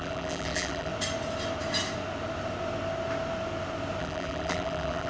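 Steady background machine hum with one constant mid-pitched tone, broken by a few light clicks.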